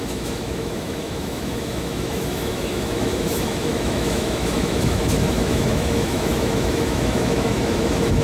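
Steady low rumble of warehouse machinery, automated packing machines and conveyors running, with a constant mid-pitched drone over it, growing gradually louder, with a couple of dull thumps near the end.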